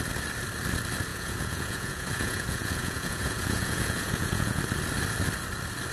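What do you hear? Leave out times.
Strong gusty wind buffeting the microphone of a motorcycle at expressway speed.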